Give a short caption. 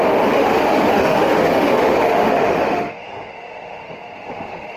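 Gas-engine balloon inflator fan running steadily.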